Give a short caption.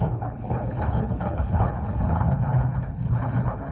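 Kobelco hydraulic excavator's diesel engine running steadily.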